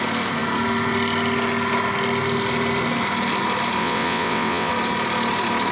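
Small bench pillar drill running steadily with a high whine as it drills a 1.5 mm hole into a brass pin.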